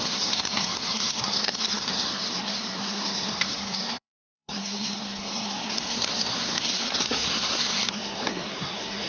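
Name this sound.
frying pan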